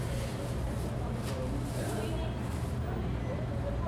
Bolton Hill, Baltimore, MD, USA - Bunting 2nd Floor Overhearing
Monday Morning 11:30.
Bunting second floor, advisory area with people talking, eating and working.
Using Tascam DR40.
Recorded in stereo mode.
19 September 2016, 11:37